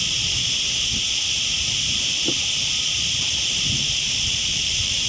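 Steady, high-pitched insect chorus, holding constant throughout, with a couple of faint clicks from a lure and pliers being handled.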